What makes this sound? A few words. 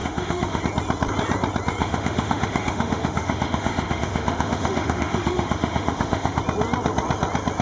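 boat engine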